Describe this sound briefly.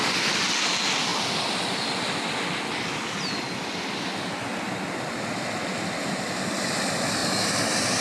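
Cars driving through deep tidal floodwater on the road.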